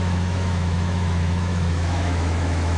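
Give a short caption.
Massey Ferguson 6190 tractor's six-cylinder diesel engine running steadily, heard from inside the cab. Its deep hum shifts in pitch a few times as the engine speed or load changes.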